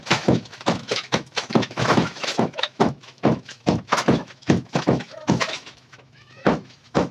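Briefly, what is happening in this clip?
Hammer chipping at a plastered concrete wall.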